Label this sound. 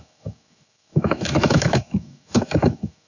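computer keyboard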